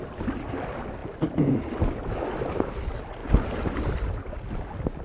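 Waders sloshing and stepping through shallow, flowing river water, over a steady rush of river and wind buffeting the microphone, with a low thump about three and a half seconds in.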